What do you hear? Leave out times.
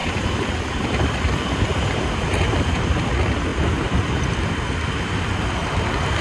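Riding a scooter through city traffic: a steady rush of engine, tyre and wind noise, with passing vehicles.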